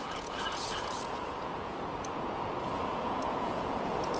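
Steady rush of flowing river water, growing slightly louder, with a few faint ticks in the first second or so.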